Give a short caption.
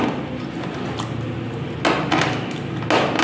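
Slate pencils being bitten and chewed.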